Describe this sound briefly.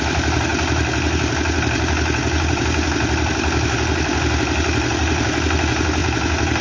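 Small horizontal single-cylinder diesel engine running steadily with a fast even pulsing beat, driving a rice threshing machine while sheaves of rice are fed into it.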